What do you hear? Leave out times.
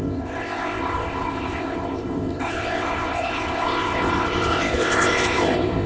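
Train horn sounding three long blasts over the low rumble of an approaching train.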